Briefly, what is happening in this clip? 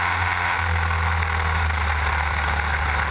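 Desert Aircraft DA-150 twin-cylinder two-stroke gas engine of a large-scale model aerobatic plane running in flight, heard close up with wind rushing over the microphone.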